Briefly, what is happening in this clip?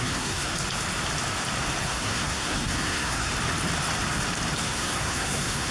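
Steady, heavy rain pouring down onto trees and leaves.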